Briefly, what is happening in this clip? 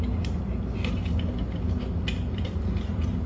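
Scattered clicks and knocks from handling a fan's small plastic rotary speed-control box and turning its knob while it is being rewired, over a steady low hum.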